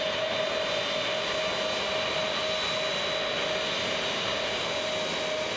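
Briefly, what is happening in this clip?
Lockheed C-5 Galaxy's four turbofan engines running at low taxi power: a steady jet whine with two held tones, one mid-pitched and one high, over a rushing hiss.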